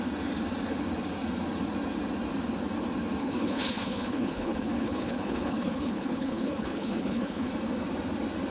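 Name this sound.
freight train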